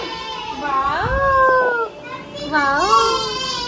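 A young child's voice making two long, high-pitched drawn-out calls without clear words, each rising and then falling in pitch.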